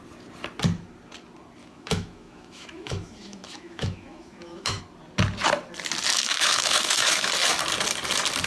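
Trading cards being handled, with scattered soft clicks and taps. About five and a half seconds in, a foil card-pack wrapper crinkles loudly for a few seconds as it is opened.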